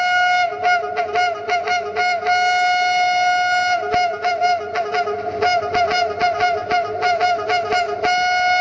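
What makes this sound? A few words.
train horn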